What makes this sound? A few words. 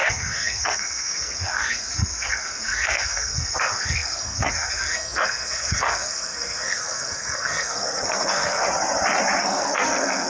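footsteps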